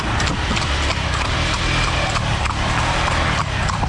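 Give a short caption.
Hoofbeats of a ridden horse trotting on a hard dirt track: a quick, steady run of clip-clop strikes.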